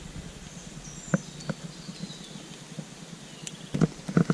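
Potatoes and meat frying in a pan over a fire, a steady faint sizzle, with a few sharp knocks: two early on and a louder cluster of them about four seconds in.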